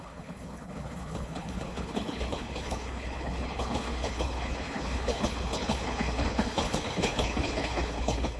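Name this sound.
steam train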